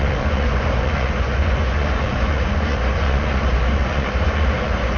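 Steady low-pitched noise, strongest in the deep bass, with an even hiss above it and no rhythm or distinct tone.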